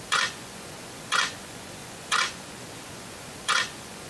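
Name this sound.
clicks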